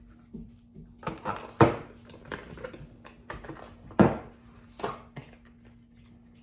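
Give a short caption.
Small cosmetic packaging being handled on a wooden table: cardboard box flaps opened, containers set down, with rustling, taps and clicks.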